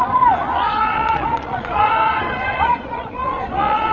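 Several voices shouting over rugby play, with loud, high-pitched, drawn-out calls repeated throughout.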